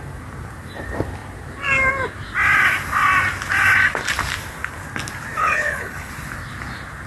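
A crow caws three times in quick succession, harsh and rasping, about two and a half to three and a half seconds in. A shorter wavering call comes just before the caws and another about five and a half seconds in.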